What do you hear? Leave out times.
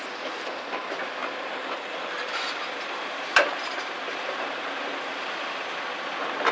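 A CAT 374F excavator's C15 diesel engine and hydraulics running steadily while its demolition grab handles concrete rubble.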